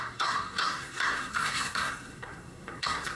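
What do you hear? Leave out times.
A steak knife sawing through a raw steak on a ceramic plate in several bursts of quick strokes, with the metal knife and fork clinking and scraping on the plate; a few sharp single clinks come in between.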